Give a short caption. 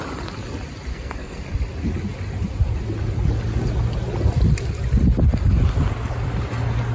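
Wind buffeting a phone's microphone in irregular low gusts.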